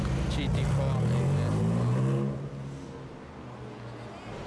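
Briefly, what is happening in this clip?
Porsche 718 Cayman GT4 RS's naturally aspirated flat-six accelerating past.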